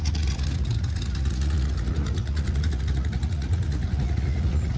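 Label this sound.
car engines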